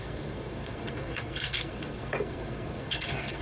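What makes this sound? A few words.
screws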